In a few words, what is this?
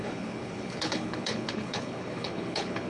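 chain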